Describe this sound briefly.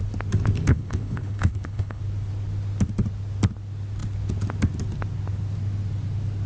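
Typing on a computer keyboard.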